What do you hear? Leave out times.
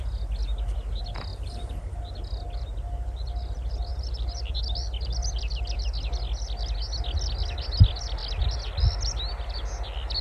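Small birds chirping and trilling almost continuously over a low steady rumble of wind, with a faint evenly repeating tone in the background for a while.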